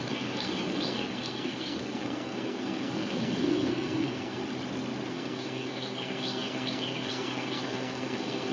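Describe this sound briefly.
Shallow creek water splashing and trickling steadily over small rock-ledge waterfalls.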